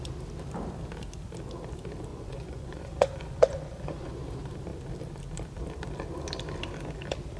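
Watery paper pulp being poured from a plastic jug into a mould in a metal sieve over water: faint pouring and pattering with small ticks, and two sharp clicks a little over two and a half seconds in.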